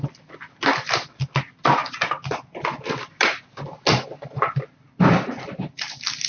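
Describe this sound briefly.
Wrapping, cardboard and foil card packs of a 2015-16 Fleer Showcase hockey box being torn open and handled: irregular crinkling and rustling with short pauses.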